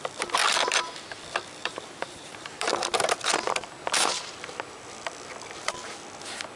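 Handling noise from an M1 Garand with a camera taped to it: bunches of rustling and sharp clicks as gloved hands work the rifle, then a few scattered single clicks.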